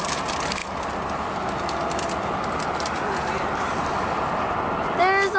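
Steady road and wind noise from a car travelling at highway speed. A voice begins just before the end.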